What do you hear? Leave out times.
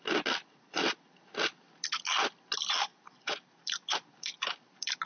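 A crinkle-cut kettle potato chip being bitten and chewed.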